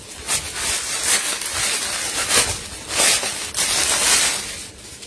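Rustling and crinkling as hijabs are handled and sorted, with several louder crinkles through the middle, fading out near the end.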